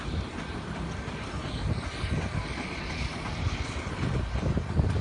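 Narrow-gauge tourist train running, heard from an open-air passenger car: a steady low rumble and clatter of wheels on track.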